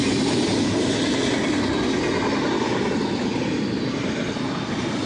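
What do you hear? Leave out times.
BNSF double-stack intermodal freight train passing at speed.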